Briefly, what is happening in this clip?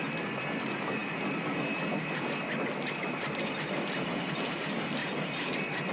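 Woodworking shop machinery, including a wood lathe, running steadily.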